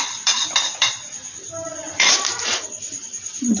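Metal kitchenware clinking: several sharp knocks of utensils against aluminium pots in the first second, and a louder clank about two seconds in.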